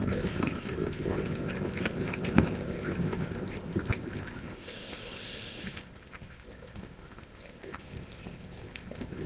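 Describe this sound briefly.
Scuba diver breathing through a regulator, heard underwater.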